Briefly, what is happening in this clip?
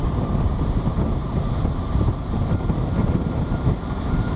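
Motorboat under way: its engine running steadily under heavy wind buffeting on the microphone.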